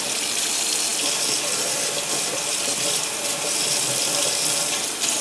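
Tap water running steadily into a stainless steel sink, the stream splashing over a circuit board and the hands holding it.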